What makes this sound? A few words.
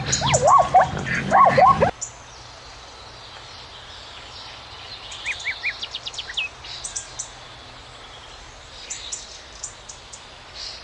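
zebra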